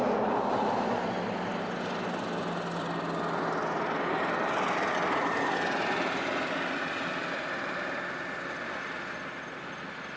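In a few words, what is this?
vehicle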